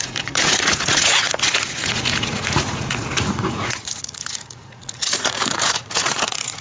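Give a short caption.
Crinkling and crackling of a foil snack pouch being handled and torn open.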